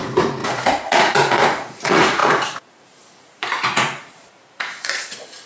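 Small hard plastic items clattering and rattling as they are handled on a counter. There are about three seconds of busy rattling, then two short bursts a little over a second apart.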